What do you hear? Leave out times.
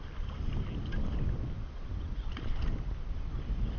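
Wind rumbling on the camera microphone and water sloshing against a kayak hull, with short splashes from a hooked striped bass at the surface.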